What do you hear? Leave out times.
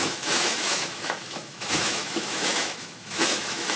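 Plastic shopping bag rustling and crinkling as it is handled, in three long stretches with two short pauses.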